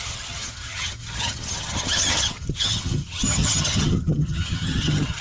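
Axial Capra UTB18 1/18-scale RC crawler driving through dry fallen leaves and climbing a log pile: crackling leaves and scraping from the tyres, with a run of bumps and knocks on the wood in the second half, the loudest part.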